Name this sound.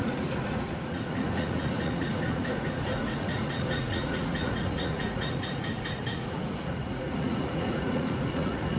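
lathe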